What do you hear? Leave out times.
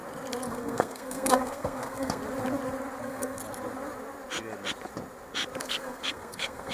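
A swarm of honeybees buzzing around open beehives, a steady hum.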